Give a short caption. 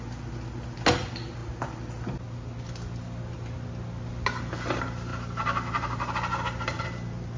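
Kitchen handling sounds.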